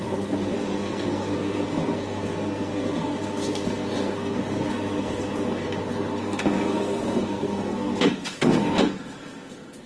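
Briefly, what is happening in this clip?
Motor-driven sliding whiteboard panels moving.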